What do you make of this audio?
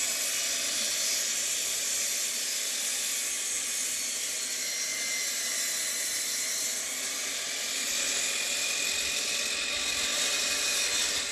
Sound effects > Other mechanisms, engines, machines
TOOLPowr-Samsung Galaxy Smartphone, CU Hercules Electric Saw, Cutting Wood Nicholas Judy TDC
A Hercules electric saw cutting wood.
Phone-recording, wood, cut, electric-saw